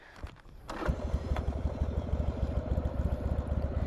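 Harley-Davidson Sportster's air-cooled V-twin engine starting about a second in, then idling with a steady, rapid pulsing exhaust beat.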